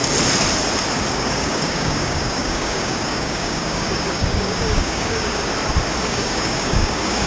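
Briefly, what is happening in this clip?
Whitewater river rapids rushing steadily around an inflatable raft.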